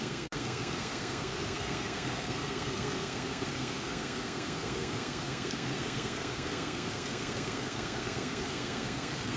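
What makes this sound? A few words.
noise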